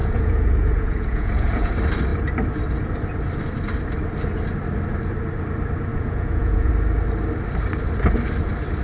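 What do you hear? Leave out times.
IMT 539 tractor's three-cylinder diesel engine running steadily while pulling a harrow across a sown wheat field.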